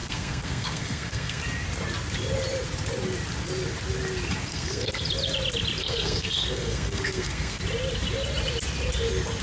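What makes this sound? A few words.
pigeon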